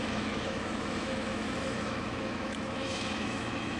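A steady engine drone with a constant hum over a wash of outdoor noise, with one brief tick about two-thirds of the way through.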